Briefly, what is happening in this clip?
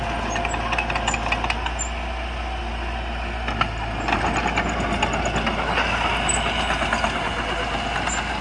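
Small Mitsubishi crawler bulldozer's diesel engine running steadily under load as the dozer pushes loose soil.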